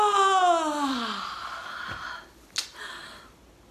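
A woman's big, drawn-out yawn: one long vocal note sliding steadily down in pitch, trailing off into a breathy sigh. A single sharp click follows a little before the end.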